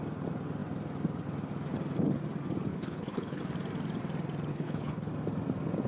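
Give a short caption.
Motorbike running steadily while riding along a rough dirt road, engine and road noise together.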